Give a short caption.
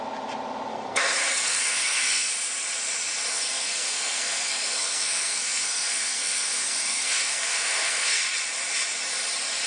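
Handheld sandblasting gun blasting abrasive media onto a rusty fender flange.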